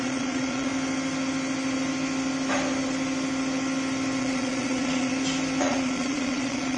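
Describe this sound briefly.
Cosmos 4-axis vertical machining centre milling the helical flight of a metal extruder screw turned on its fourth-axis chuck, under flood coolant: a steady machining hum with coolant spray hiss.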